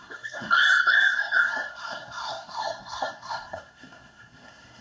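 Labrador puppy yipping and whining in a quick run of about ten high calls, each sliding down in pitch. The first two are the loudest, and the calls stop about four seconds in.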